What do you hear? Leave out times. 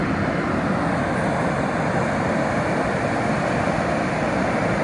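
Ocean surf breaking on a sandy beach: a steady low rushing noise with no single wave standing out.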